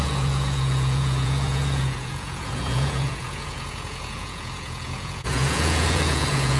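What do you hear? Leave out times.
Turbodiesel pickup (7.3 Power Stroke V8) on a 5-inch straight pipe with no exhaust tip, revved several times in a row: a deep exhaust note with a high turbo whistle rising and falling over each rev.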